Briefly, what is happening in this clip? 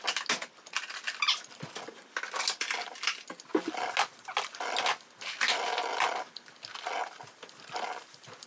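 Light kitchen handling noise: scattered clicks, taps and knocks as an egg carton and containers are moved about on a counter.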